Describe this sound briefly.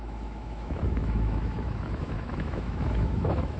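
Outdoor unit of a 1980 Carrier 10-ton split-system heat pump running in cooling mode.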